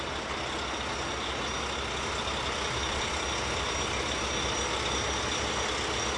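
Truck engine running steadily, a low rumble that holds even throughout.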